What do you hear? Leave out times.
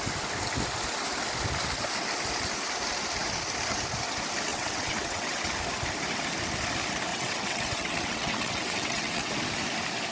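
Small mountain waterfall and stream cascading over boulders: a steady, even rush of falling water.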